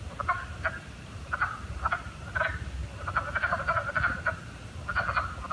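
A chorus of frogs calling from a pond: many short croaking calls, overlapping and irregular, heard at a distance over a low background rumble.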